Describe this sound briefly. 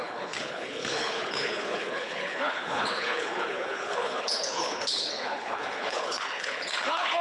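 Basketball game sounds on a hardwood gym floor: the ball bouncing and voices echoing through the hall.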